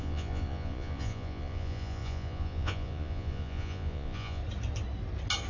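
Metal spatula clinking and scraping on a non-stick frying pan as toasted pav buns are lifted out, a few light clinks and one sharper clink near the end, over a steady low hum.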